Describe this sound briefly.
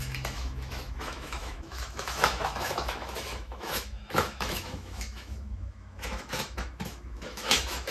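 A cardboard mailer package being handled and torn open: rustling, scraping and crackling, with a few sharper clicks and snaps. A steady low hum runs underneath.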